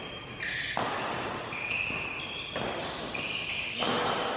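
Badminton rally in a large echoing hall: three sharp racket strikes on the shuttlecock, about a second in, near the middle and near the end, with short high squeaks of shoes on the court.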